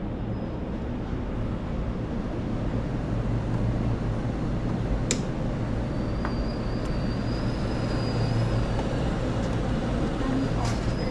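Steady low hum of commercial kitchen and ventilation machinery in a pizza shop, with two sharp clicks, one about halfway and one near the end, and a faint high whine that comes and goes.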